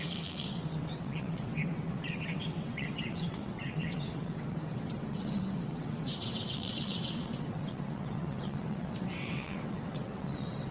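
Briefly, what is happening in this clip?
Birdsong with sharp high chirps and short trills.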